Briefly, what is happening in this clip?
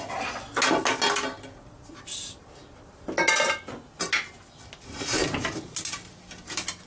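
Metal oil drain pan clanking and ringing as it is set and shifted on the floor, with knocks as the lawn mower is tipped onto its side to drain its oil.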